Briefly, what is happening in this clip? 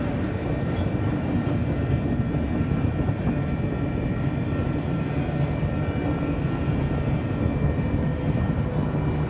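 Union Pacific double-stack intermodal well cars rolling past: a steady rumble of steel wheels on rail, with a steady high ringing over it and a couple of short clanks.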